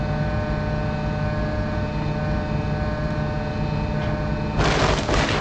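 Tractor engine running steadily with a level hum. A loud burst of noise comes in about four and a half seconds in and lasts under a second.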